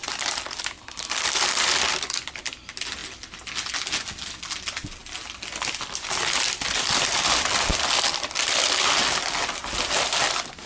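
Clear plastic packaging bag crinkling and rustling as it is handled and pulled open, in loud spells, with a single sharp click about seven and a half seconds in.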